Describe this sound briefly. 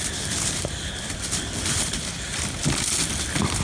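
Low rustling.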